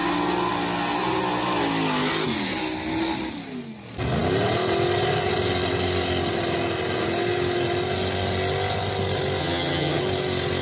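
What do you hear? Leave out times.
Chevrolet 409 V8 in a 1933 Willys gasser drag car, loud and revving up and down.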